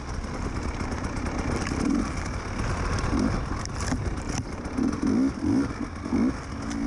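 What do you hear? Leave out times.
Off-road enduro motorcycle engine being ridden hard, its pitch rising and falling over and over as the rider opens and closes the throttle.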